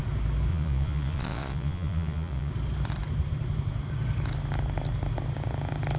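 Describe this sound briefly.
Kitten purring steadily while being stroked, with a few faint rustles of fur and fabric.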